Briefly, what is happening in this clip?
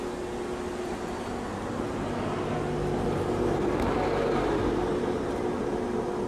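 Steady hum of a Kumamoto Electric Railway 5000 series electric train standing at the platform.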